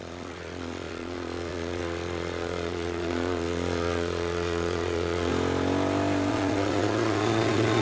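1970 Honda Trail 90's small single-cylinder four-stroke engine running as the bike rides a dirt trail. It fades in from silence and grows steadily louder, its pitch wavering up and down with the throttle.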